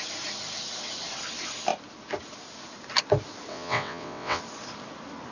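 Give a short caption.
Waterproof sandpaper on a hand sanding block rubbing over a black lacquer guitar body, a faint steady hiss: wet sanding with soapy water to level orange-peel texture in the finish.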